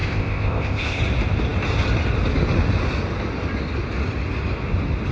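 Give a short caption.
Wind buffeting the microphone over the steady rumble of a string of double-stack container cars rolling past on the rails.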